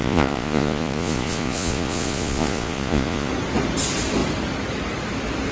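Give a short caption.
R62A subway train pulling into a station and slowing: a dense rumble of wheels on rail with a few sharp clicks and faint brief wheel squeals, easing slightly as it comes to a stop.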